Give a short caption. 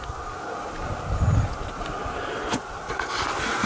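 Footsteps on rocky ground.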